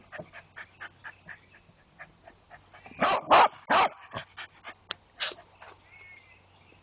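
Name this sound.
dog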